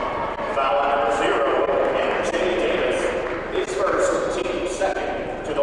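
Indistinct voices of players and spectators echoing in a basketball gymnasium, with a few short sharp sounds among them.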